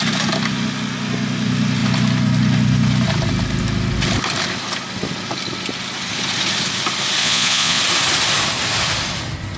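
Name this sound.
dump truck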